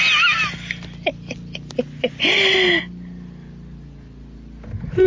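Cat meowing: a wavering high call at the start and a shorter call about two seconds in, with a few light clicks between and a low steady hum underneath.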